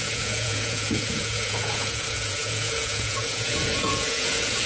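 Chopped onion, garlic and ginger sizzling steadily in hot mustard oil in a steel pressure cooker while being stirred with a steel ladle, which clicks against the pot a few times.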